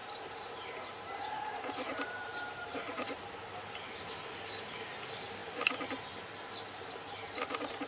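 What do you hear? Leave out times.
Steady high-pitched insect drone with scattered bird chirps over it, and three sharp clicks. The departing airliner's engines are not clearly heard.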